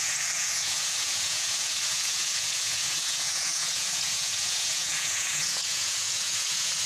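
Diced raw papaya frying in hot oil in a kadhai, sizzling with a steady hiss.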